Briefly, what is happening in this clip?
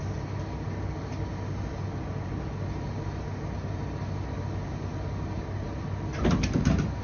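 Tosa Kuroshio Railway 8000 series diesel railcar engine idling steadily.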